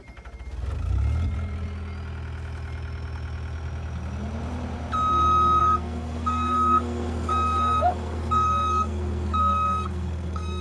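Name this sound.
skid steer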